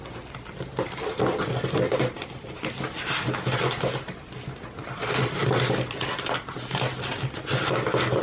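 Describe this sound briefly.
Paper banknotes and a clear plastic zipper pouch being handled: irregular rustling of bills and crinkling plastic.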